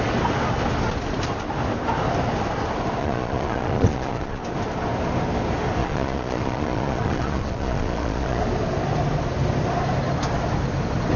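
Volvo coach under way, heard from the driver's cab: a steady engine drone and road rumble, with one short knock about four seconds in.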